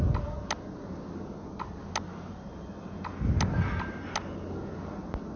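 Computer mouse button clicks: a handful of sharp single clicks spread a second or so apart, several in quick press-and-release pairs. There are two low dull bumps, one at the start and one about three and a half seconds in.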